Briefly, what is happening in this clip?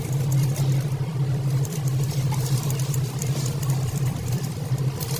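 A steady low hum.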